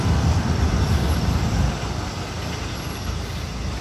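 Low rumble of road traffic going by, louder in the first two seconds and then fading off.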